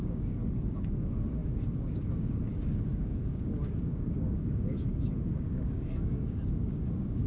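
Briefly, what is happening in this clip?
Steady, loud cabin noise inside an Airbus A330-900neo airliner in the climb after takeoff: the deep, even rumble of its engines and the airflow, with a few faint ticks above it.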